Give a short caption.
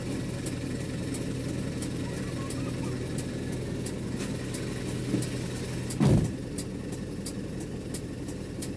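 Hydraulic excavator's diesel engine idling steadily.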